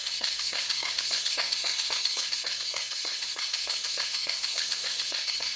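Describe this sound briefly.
Small brass model horizontal steam engine running steadily, its rapid, even exhaust beats over a constant hiss.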